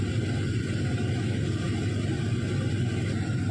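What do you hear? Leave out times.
Steady, loud mechanical drone with hiss, unchanging throughout, like a motor or fan running. A few faint taps sound over it.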